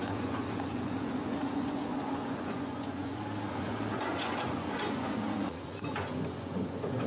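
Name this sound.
vehicle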